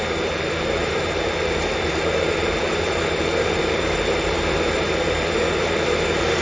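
Steady mechanical hum with hiss, even throughout, with no speech.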